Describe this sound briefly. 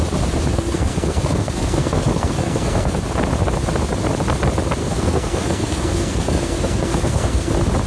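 Bass boat's outboard motor running as the boat travels across the lake, under heavy wind noise on the microphone.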